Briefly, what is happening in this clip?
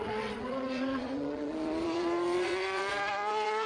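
Racing sport-bike engine accelerating hard.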